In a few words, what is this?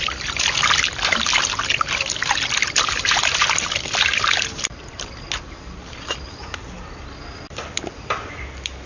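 pouring water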